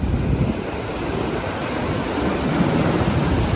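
Waves breaking and foaming surf washing in close to the microphone, with wind rumbling on the microphone.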